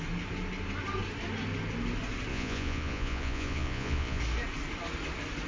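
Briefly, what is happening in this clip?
Inside a NAW trolleybus under way.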